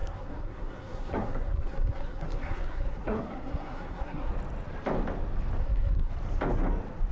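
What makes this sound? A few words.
metal clanging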